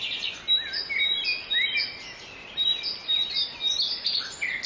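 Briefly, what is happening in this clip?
Small birds calling and singing in the open.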